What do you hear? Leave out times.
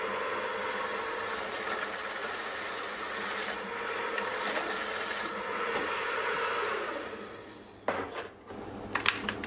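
Sieg X2.7L mini mill running a boring head, the boring bar cutting an aluminium plate to enlarge a hole.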